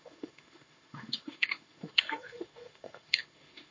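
Close-up eating sounds of dal khichdi eaten by hand: scattered short wet chewing clicks and mouth smacks, with a louder bite at the very end as a handful goes into the mouth.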